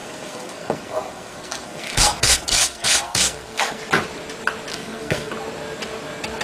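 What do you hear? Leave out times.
Hand carving gouge cutting into a wooden board in short strokes, a run of sharp scraping clicks as chips are pared away.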